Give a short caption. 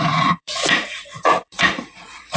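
Kitchen knife chopping garlic cloves and red onion on a wooden cutting board.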